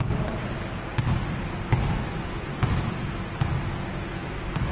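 Basketball bouncing on a wooden gym floor as it is dribbled: about six sharp bounces at an uneven pace of roughly one a second.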